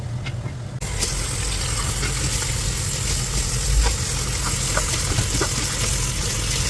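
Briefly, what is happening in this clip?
A knife chopping fresh fenugreek leaves on a wooden board, a run of quick sharp taps.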